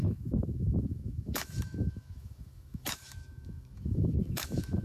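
Hatsan Blitz .30-calibre PCP air rifle fired on semi-auto: three single sharp shots about a second and a half apart, with a low rumbling noise between them.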